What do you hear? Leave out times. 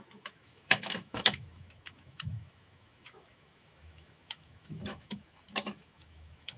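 Lego bricks being handled and pressed together by hand: irregular plastic clicks scattered throughout, with brief handling noise.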